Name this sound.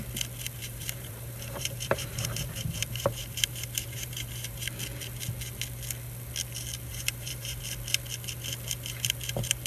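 caterpillar chewing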